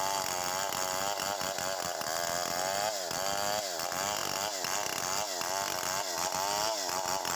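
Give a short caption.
Stihl 070 two-stroke chainsaw ripping lengthwise through a hardwood log, its engine note wavering up and down as it works in the cut.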